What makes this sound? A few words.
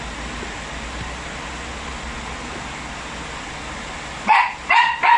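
dog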